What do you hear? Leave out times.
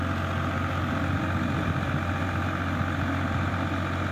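Massey Ferguson 7250 DI tractor's three-cylinder diesel engine running steadily under load while it drives a rotavator.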